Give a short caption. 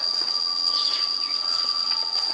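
Insects shrilling with one steady high note throughout, with birds chirping and whistling now and then.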